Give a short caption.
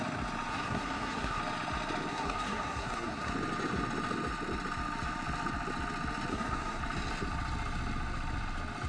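Single-cylinder diesel engine of a two-wheel walking tractor running steadily while it pushes a straw rake through the stubble, with a regular low beat.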